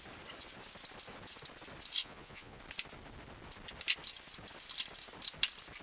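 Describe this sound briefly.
Light clicks and taps of a small sheet-metal patch and tools being handled.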